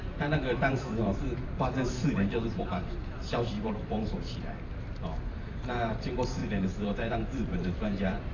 anti–nuclear power, Civic Forum, Sony PCM D50 + Soundman OKM II